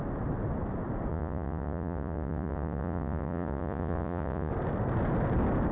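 Wind rushing and buffeting over the microphone of a paraglider pilot's onboard camera in flight, a steady noise with nothing else standing out.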